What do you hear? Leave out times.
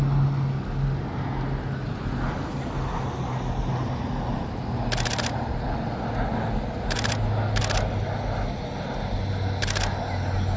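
C-130 Hercules four-engine turboprop flying past.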